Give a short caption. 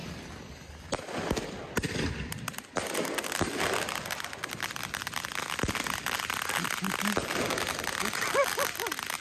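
Fireworks going off.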